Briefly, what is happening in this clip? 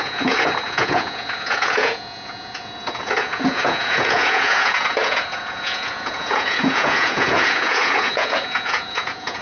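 Motor-driven Dillon 1050 progressive reloading press running automatically: repeated metallic clanks and clinks of the press and brass over a constant rattling clatter.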